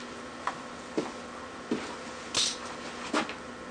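A few short clicks and knocks, about five in four seconds, the loudest a little past halfway, from hands working a bicycle's rear-wheel quick-release skewer at the hub.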